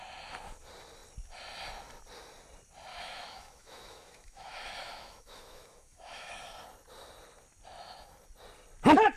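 A man breathing hard and forcefully in a steady rhythm, about one heavy breath every second and a half. Near the end comes a short, loud shout, the loudest sound here.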